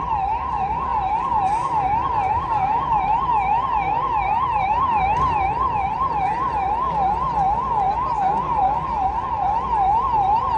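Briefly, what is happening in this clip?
Sirens of arriving motorcade escort vehicles. One siren warbles fast and steadily up and down.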